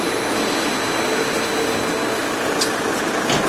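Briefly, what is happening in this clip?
City street ambience.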